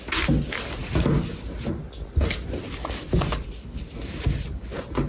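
A handful of light knocks and taps with some rustling, as of small objects being handled and set down; the two loudest knocks come about a third of a second and a little over a second in.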